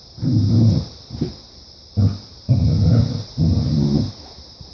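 Dogs growling in play while wrestling: five low growls of up to about a second each, with short pauses between.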